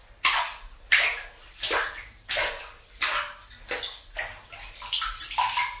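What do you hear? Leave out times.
Water sloshing and splashing.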